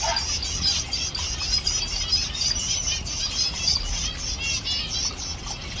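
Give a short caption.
Small aviary finches chirping and chattering in rapid, continuous high calls, over the trickle of a small recirculating waterfall.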